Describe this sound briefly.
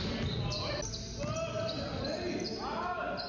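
Basketball bouncing on a gym floor in play, with players' voices and shouts echoing in a large hall.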